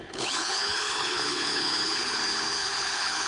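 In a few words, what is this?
electric drill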